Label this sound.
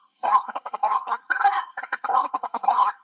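waterhen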